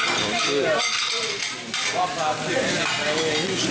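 Food sizzling on a diner's flat-top griddle, with indistinct voices and a little clatter mixed in.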